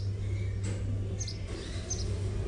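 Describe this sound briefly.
A small bird chirping in the background.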